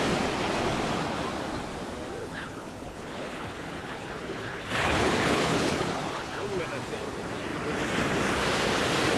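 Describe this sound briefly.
Small Mediterranean waves breaking on a sandy beach.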